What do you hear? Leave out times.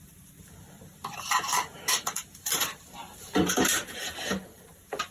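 A small fixed-blade knife being worked into a leather sheath: faint scraping and light clicks of leather and blade.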